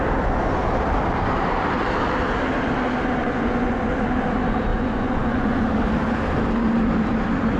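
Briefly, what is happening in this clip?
Nakto F6 electric fat-tyre bike cruising steadily on pavement under motor power: wind rushing over the handlebar microphone with a steady drone from the motor and wide tyres underneath.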